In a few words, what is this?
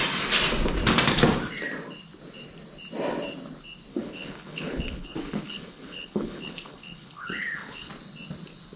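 footsteps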